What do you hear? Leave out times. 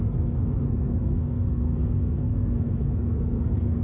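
Airbus A319 at takeoff thrust, heard from the cabin over the wing: the jet engines' loud, steady rush through lift-off and the climb-out.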